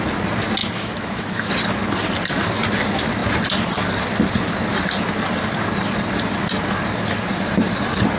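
Eating sounds of people eating rice and chicken with their hands: scattered soft clicks and smacks of chewing and of fingers working food on the plates, about one or two a second at irregular intervals, over a faint steady hum.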